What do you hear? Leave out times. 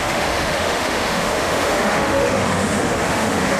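A train passing close by.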